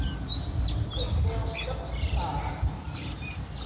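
Small birds chirping in short, scattered calls, over an irregular low rumble.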